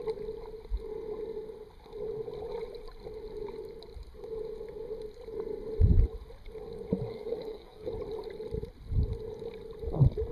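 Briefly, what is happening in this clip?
Muffled underwater noise picked up through the sealed housing of a Kodak PlaySport waterproof camera.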